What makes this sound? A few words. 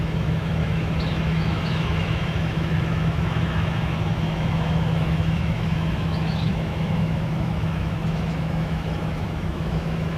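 outdoor ambience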